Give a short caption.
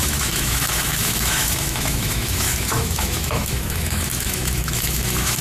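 Egg pancake sizzling steadily in a nonstick frying pan as a wooden spatula turns and rolls it, with four light knocks of the spatula against the pan.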